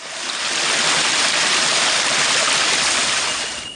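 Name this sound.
whoosh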